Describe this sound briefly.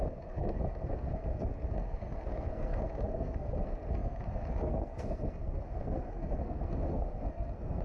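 Wind buffeting the microphone over steady road and drivetrain noise from a flatbed tow truck driving on a highway.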